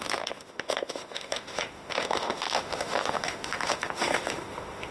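Plastic packaging crinkling and crackling as it is handled: a quick, irregular run of small crackles that stops about four and a half seconds in.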